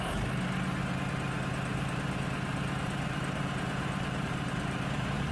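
Heavy military vehicle engine idling steadily, a constant low running hum.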